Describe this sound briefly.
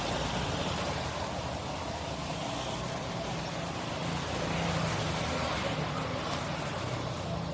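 Busy street-market ambience: a steady background of engine and traffic noise with faint voices mixed in.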